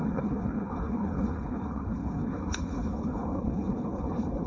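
A golf iron strikes the ball once, a single sharp click about two and a half seconds in, over a steady low rumble.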